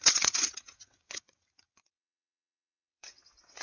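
Plastic packaging crinkling and tearing as it is handled, in two short spells with a pause of about two seconds between them.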